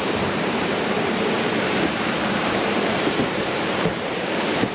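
Steady rushing of a small waterfall and stream, a loud even wash of water noise. A few light knocks of footsteps on wooden steps come in the second half.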